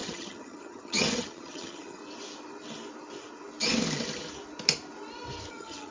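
Sewing machine stitching in three short bursts as the end of the tie is backstitched to secure it, with a sharp click about four and a half seconds in.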